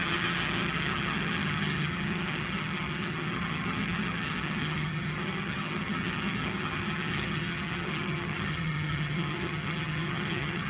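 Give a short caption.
Snowmobile engine running steadily while riding along, its pitch dipping and rising a little several times with the throttle, over a steady hiss.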